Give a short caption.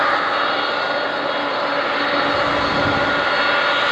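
Boeing 737-400 freighter's CFM56-3 turbofan engines during touchdown and the landing roll: a steady jet whine with several held tones over a dense rush.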